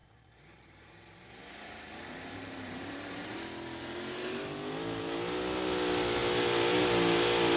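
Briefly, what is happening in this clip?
Two-wheel-drive pulling truck's engine at full throttle on a pull, dragging the weight sled.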